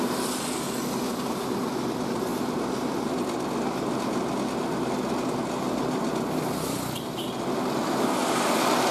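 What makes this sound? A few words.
diesel engine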